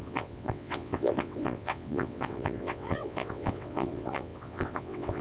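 A football being juggled: a quick run of short thuds, about three to four touches a second, one louder touch near the middle, as the ball is kept up off the foot and knee. Faint voices can be heard in the background.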